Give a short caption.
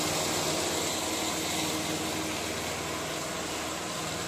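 Small petrol engines running steadily: a push lawn mower with a 190 cc Honda engine and a backpack brush cutter at work.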